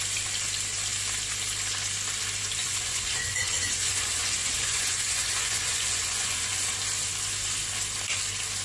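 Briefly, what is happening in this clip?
Corned beef with onion and garlic sizzling in oil in a wok while a wooden spatula stirs and breaks it up. The sizzle is steady and slowly fades, with a few sharp knocks of the spatula against the pan.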